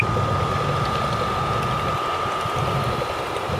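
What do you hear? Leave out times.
Radio-controlled model paddle steamer running on the water: a steady thin whine from its drive over the splashing churn of its paddle wheels.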